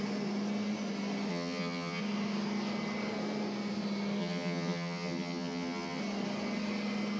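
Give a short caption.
Kirby upright vacuum cleaner running steadily while pushed back and forth over thick carpet, a steady motor hum under the rush of suction air.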